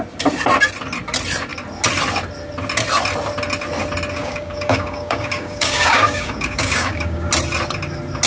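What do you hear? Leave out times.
A utensil stirring and scraping through thick dal in a metal pan, with irregular clinks against the pan's sides and rim.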